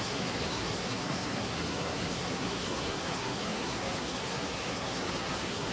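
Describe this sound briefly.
Heidelberg sheetfed offset press with a CITO RSP system in its coating unit, running at production speed, about 18,000 sheets an hour on its display. It makes a loud, steady mechanical noise.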